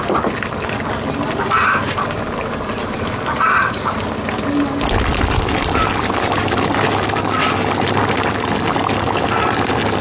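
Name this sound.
fowl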